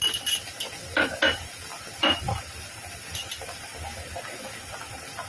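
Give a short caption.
Light clinks and taps of a small glass bowl and steel utensils against a steel kadhai as ground spices are tipped in.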